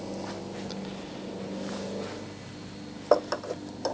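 A few light clicks and knocks near the end as a wooden fretboard is shifted and set down on a guitar body. Before that there is a steady low hum that fades out about halfway.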